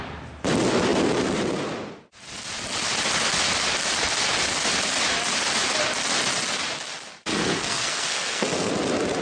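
Fireworks crackling: a dense, rain-like hiss of many small crackles from crackling effects. The sound breaks off and restarts abruptly three times as clips change.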